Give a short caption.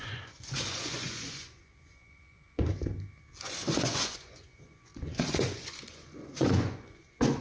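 Handling noise of sneakers being unboxed: a dozen or so separate bursts of rustling paper and cardboard and thunks as the shoes are lifted out and set down on a table.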